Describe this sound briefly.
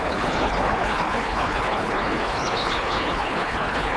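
Small birds chirping and calling repeatedly, in short scattered notes over a steady outdoor background noise.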